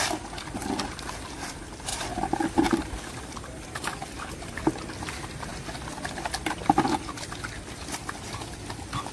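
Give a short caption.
A pack of street dogs and puppies eating from plates and a bucket.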